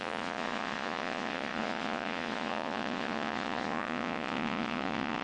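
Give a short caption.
A field of dirt-track hobby stock cars racing, their engines running hard together, with engine notes rising and falling as cars pass through the turns.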